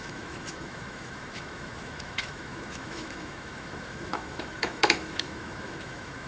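Small clicks and taps from handling a foam hopper fly in a fly-tying vise, a few scattered and a quick cluster of louder ones about five seconds in, over a faint steady hiss.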